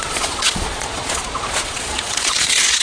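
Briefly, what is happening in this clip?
Wood being chopped for firewood.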